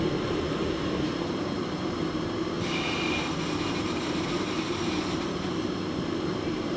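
Steady rumble of the steel wheels of a shop crane and a caster dolly rolling over a concrete floor under a Nissan Leaf electric drive unit. A harsher, higher noise joins about halfway through, and there is a sharp click near the end.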